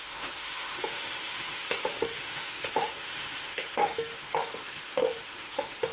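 Tomato-onion masala sizzling gently in oil in a non-stick pan as chopped cauliflower greens are tipped in from a plastic bowl. From about one and a half seconds in there is a run of short sharp knocks, about a dozen, loudest in the middle of the run.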